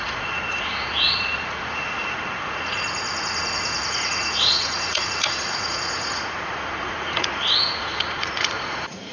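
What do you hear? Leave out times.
Outdoor ambience with birds chirping.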